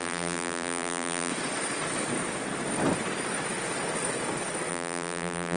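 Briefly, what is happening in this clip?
Helicopter working a long-line lift.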